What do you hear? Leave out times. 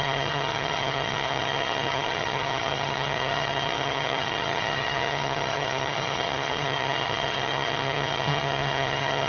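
Steady electrical hum and hiss.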